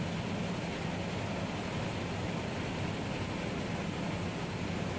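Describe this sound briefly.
Hop picking machine (curtain picker) running on its infeed, loud and steady, with a constant low hum and the clatter of its conveyors.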